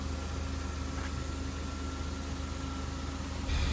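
Car engine idling with a steady low hum. A louder hiss joins near the end.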